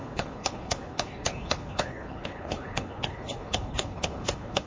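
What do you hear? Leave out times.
Birds chirping in the background.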